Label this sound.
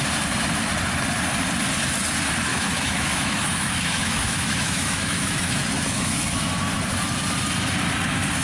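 combine harvester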